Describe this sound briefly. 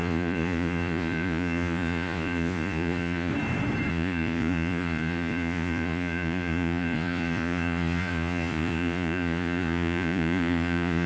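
BNSF intermodal freight train with double-stack container cars rolling past at speed: a loud, steady rumble and clatter of wheels on rail. A few faint, steady high tones run over it.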